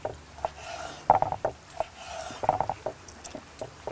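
Kitchen knife slicing raw chicken thigh into thin strips on a wooden chopping board: a run of irregular short knocks as the blade meets the board, some coming in quick clusters.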